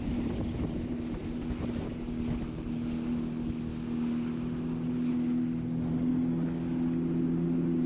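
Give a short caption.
Wind on the microphone and gusty water noise.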